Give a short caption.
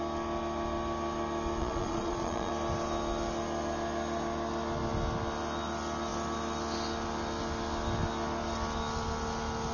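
Yard Force compact pressure washer running on a low detergent setting through its Vario nozzle.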